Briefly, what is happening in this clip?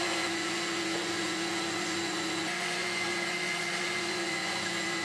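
Electric cleaning machine's motor running steadily.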